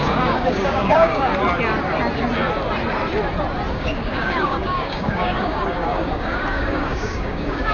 Sec., Neihu Rd., Taipei City - Festival
Walking along the lake, Very many people in the park, Distance came the sound of fireworks, Footsteps
Please turn up the volume a little. Binaural recordings, Sony PCM D100+ Soundman OKM II
Taipei City, Taiwan, April 2014